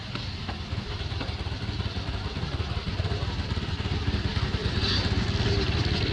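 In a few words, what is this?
vehicle engine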